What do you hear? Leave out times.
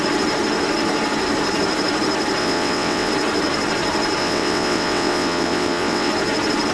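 Brown & Sharpe No. 2 horizontal milling machine running, its arbor-mounted cutter milling a hard cast crank lever clamped in a vise. It makes a steady mechanical drone with a thin, steady high whine over it.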